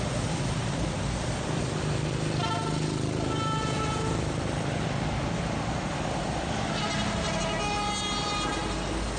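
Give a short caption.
Busy road traffic: cars, trucks and motorbikes passing steadily.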